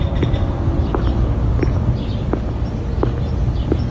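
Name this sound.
footsteps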